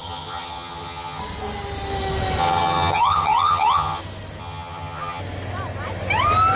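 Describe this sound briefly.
Parade emergency vehicles' sirens sounding short bursts of rising whoops in three groups.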